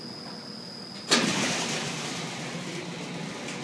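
Machinery noise: a faint steady high whine stops and a sudden loud rushing noise starts about a second in, then fades over the next few seconds, with a sharp click near the end.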